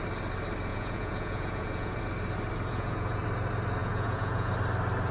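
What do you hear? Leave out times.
John Deere 8245R tractor's six-cylinder diesel engine running steadily, heard inside the cab, warmed up after a cold start.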